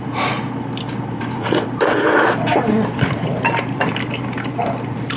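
Close-miked eating of rabokki: a loud slurp of noodles about one and a half seconds in, then chewing, with small clicks of chopsticks against the dishes.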